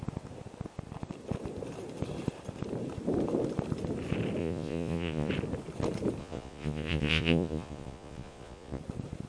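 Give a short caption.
Bicycle riding over rough, cracked sea ice: a constant rapid clatter of knocks and rattles as the tyres bump across the uneven ice, louder in stretches.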